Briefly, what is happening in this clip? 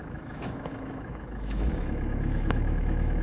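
Car driving.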